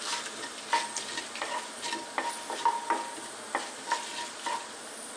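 Whole spices (cumin and black mustard seeds, green cardamom, cinnamon stick) sizzling in hot sunflower oil in a nonstick pan while being stirred with a wooden spoon. Irregular sharp clicks and light knocks run through the frying hiss.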